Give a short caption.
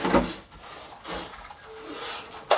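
A boy's voice making short wordless yells and vocal noises in bursts.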